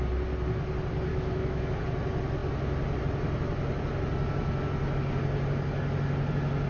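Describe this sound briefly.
Denning Phoenix low-floor bus heard from inside the rear of the cabin while driving.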